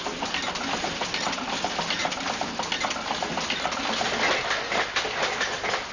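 Pedal-powered Harris Tweed loom running: a rapid, continuous mechanical clatter of its moving parts.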